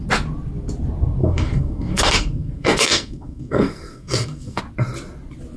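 A plastic water bottle handled after a drink: a run of sharp crackles and clicks, loudest twice a little over two and three seconds in, then a few softer clicks.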